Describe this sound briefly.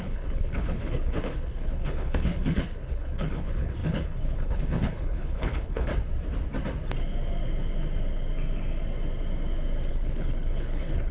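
Train running on the track, heard from inside the passenger car: a steady low rumble.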